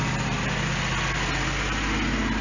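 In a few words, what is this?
SUV engine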